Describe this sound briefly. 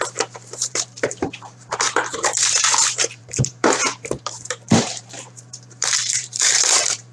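Hockey card pack wrappers crinkling and being torn open, with packs and cards being handled.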